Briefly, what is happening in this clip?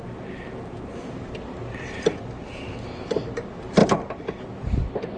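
Scattered light clanks and knocks of a metal engine mount bracket being handled and worked into place against the engine and frame.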